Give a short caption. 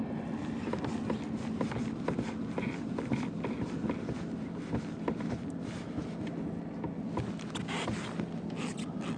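A motorboat passing close by.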